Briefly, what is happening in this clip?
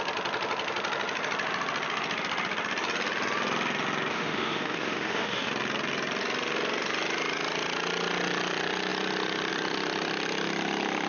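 Garden tractor engine running hard under load while dragging a weight-transfer pulling sled. It runs loud and steady.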